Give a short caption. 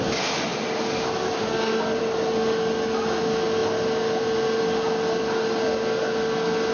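Boomerang steel shuttle roller coaster: the train runs noisily over the track.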